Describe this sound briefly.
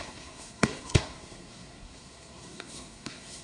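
Scattered sharp knocks as an apple tree is shaken with a long picking pole and the apples come down.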